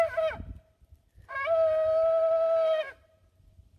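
A shofar blown in two blasts: a short one whose pitch wavers and breaks, then a longer, steady held note of about a second and a half.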